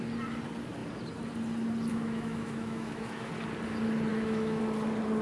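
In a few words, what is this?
engine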